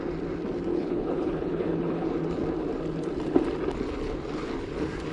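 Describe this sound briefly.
A vehicle running steadily, with a constant low hum and a handful of sharp knocks scattered through it.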